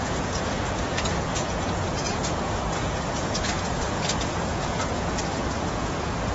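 Wood fire crackling and bacon sizzling in a wire grill basket held over the embers: a faint steady hiss with scattered sharp crackles and pops.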